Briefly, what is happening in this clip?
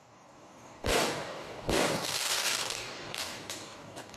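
Fireworks going off: a sharp bang.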